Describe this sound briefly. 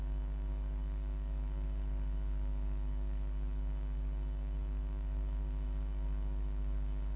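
Steady low electrical mains hum, picked up on the recording with no other sound.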